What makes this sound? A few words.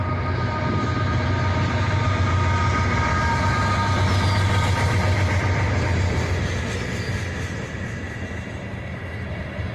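freight train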